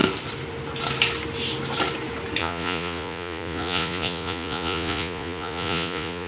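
A hand rubbing and pulling apart freshly sliced raw onions in a steel bowl to separate the layers, making an irregular rustling and crackling of onion pieces.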